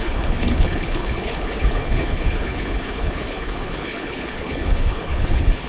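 New York City subway train approaching slowly along an open-cut line: a steady low rumble with a faint steady whine above it, and a brief run of faint high ticks about half a second in.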